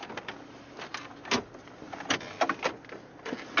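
Clicks and knocks of a Range Rover Sport's plastic glove box catch and lid being opened and handled: about half a dozen short, sharp clicks spread over a few seconds.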